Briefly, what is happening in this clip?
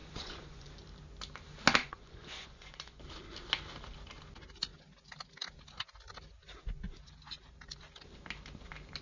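Small screwdriver backing out the tiny screws from a Eufy RoboVac 11s plastic drive-wheel hub: sparse light clicks and taps of screwdriver, screws and plastic parts.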